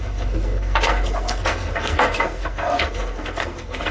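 Cables and connectors being handled inside an open computer server case: a few short clicks and rustles, the sharpest a little past one and a half seconds in, over a low steady hum.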